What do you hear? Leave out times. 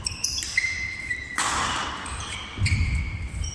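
Badminton rally on a wooden sports-hall floor: sharp racket strikes on the shuttlecock echoing in the hall.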